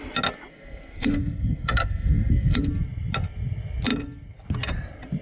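Seven sharp metal-on-metal strikes, about one every 0.7 s, each ringing briefly: a steel bar driven up against a rust-seized piston in a Cat 120 grader's engine block to knock it loose.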